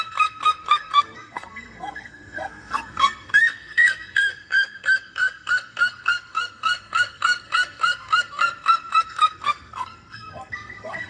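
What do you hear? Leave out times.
Red-legged seriema singing.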